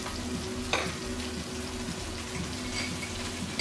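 Barbarie duck breasts frying skin-side down in a pan, the fat sizzling steadily as the skin renders. A spoon clinks against the pans a few times, and a short ringing tone sounds near the end.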